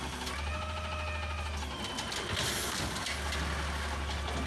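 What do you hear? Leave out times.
Natural-gas Freightliner M2 garbage truck running with a steady low engine drone, its hydraulic whine rising and falling as the Amrep automated side-loader arm lifts, dumps and returns a cart. Several sharp bangs as the upended cart is shaken out and lids slam.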